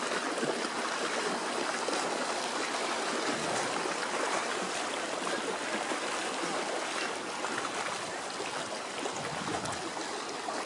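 Steady rush of running water, an even noise with no distinct splashes.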